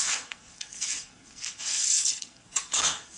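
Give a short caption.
A needle tool cutting through soft sculpture clay while the excess is trimmed and pulled off a bowl's rim: several short scraping strokes.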